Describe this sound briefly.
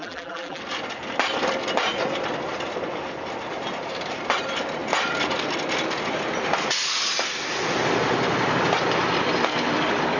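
Narrow-gauge passenger train passing close by, its wheels clicking sharply over the rail joints as the coaches roll past and the sound builds.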